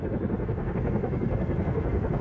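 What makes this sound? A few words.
jet airliner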